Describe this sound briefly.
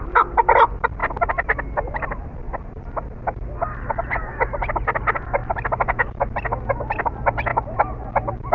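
Caged chukar partridge calling.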